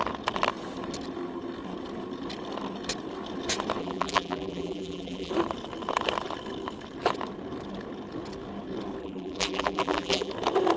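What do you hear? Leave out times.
Mountain bike riding dirt singletrack, recorded from a camera on the frame.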